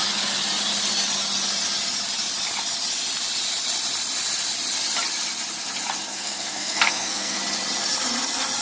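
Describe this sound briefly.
Wood-Mizer LT15 portable band sawmill running on its electric motor, the band blade sawing lengthwise through a squared timber with a steady whine and hiss.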